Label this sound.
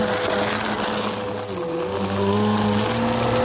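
vacuum cleaner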